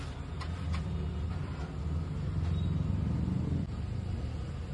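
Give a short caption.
Street traffic running past steadily.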